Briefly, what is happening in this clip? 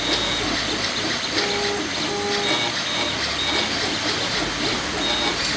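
FDM 3D printer running a print: its stepper motors sing in short tones that switch on and off and change pitch with each move, over the steady whoosh of the radial part-cooling blower fan.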